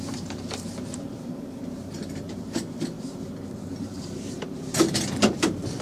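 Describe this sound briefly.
Steady low hum inside a sleeper-train coach.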